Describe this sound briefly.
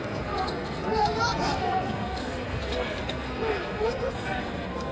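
A basketball being dribbled on the hardwood court during live play in an arena, with short high sneaker squeaks and the crowd's chatter and nearby voices all around.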